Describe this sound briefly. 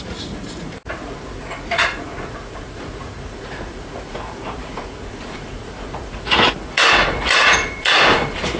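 Hand hammer striking a hot metal bar clamped in a bench vise, bending it during hand forging.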